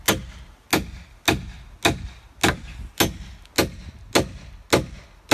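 Steady hammering of a long metal spike into a wooden beam with the back of a hatchet: a run of about ten sharp metallic clangs, nearly two a second, each with a short ring.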